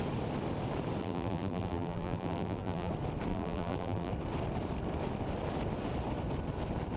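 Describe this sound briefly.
Motorcycle cruising at a steady speed: the engine runs evenly at constant pitch under a heavy, steady rush of wind and road noise on a camera mounted low by the front wheel.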